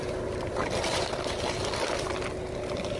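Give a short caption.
A car engine idling with a steady hum, under scattered knocks and scrapes of boxes and bags being loaded into the boot.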